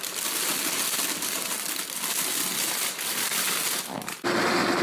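A plastic bag of salad greens crinkling and rustling as the leaves are tipped into a blender jug. About four seconds in, this cuts off suddenly and a blender motor runs steadily with a constant hum.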